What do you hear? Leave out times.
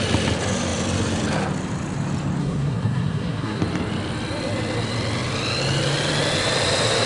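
LiteHawk Brute RC monster truck's electric motor and gears whining as it drives over asphalt, powered by a 2S pack of laptop 18650 cells.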